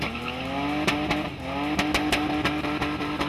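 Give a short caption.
SUV engine held at high revs while the vehicle drifts and spins its tires on the skid pan.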